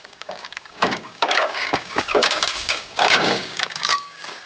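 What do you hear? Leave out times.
Taillight of a 2000 Ford Ranger pickup being smashed out with a long wooden pole.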